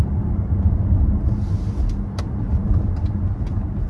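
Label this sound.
car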